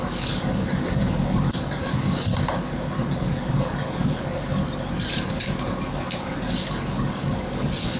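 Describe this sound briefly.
Scattered clicks of a computer keyboard and mouse as spreadsheet cells are selected and text is typed, over a steady low background hum.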